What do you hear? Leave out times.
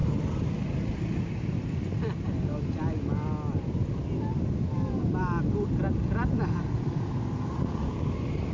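Road traffic passing close by, a steady low rumble of car and motorcycle engines and tyres.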